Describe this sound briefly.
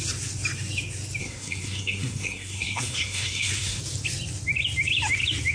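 A bird calling in the background.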